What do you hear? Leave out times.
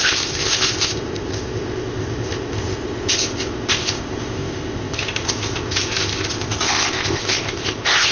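Parchment paper crinkling and rustling in two spells of quick crackles as dried strawberry-rhubarb fruit leather is peeled from it and the paper is folded around the strips.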